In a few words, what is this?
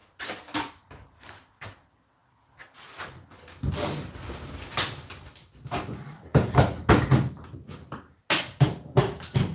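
handling noise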